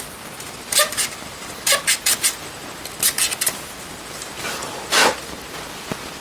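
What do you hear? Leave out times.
Short scratchy strokes of a paintbrush scrubbing weathering powder onto a plastic HO-scale covered hopper, coming singly and in quick clusters of three or four.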